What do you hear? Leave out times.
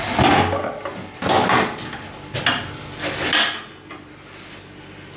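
Metal parts and a heavy electric wire-rope hoist being handled on a steel workbench: irregular clunks, knocks and scrapes in several bursts with short pauses between them.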